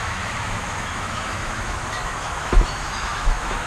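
Steady low outdoor rumble with no clear source, and two soft bumps in the second half as the handheld camera is swung round toward the porch.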